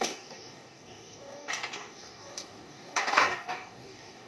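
Metal ladle clanking and scraping against a metal cooking pot in three short bursts, the loudest a little over three seconds in.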